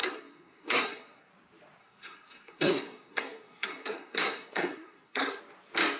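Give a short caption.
Wrench working the rear brake line fitting off a motorcycle.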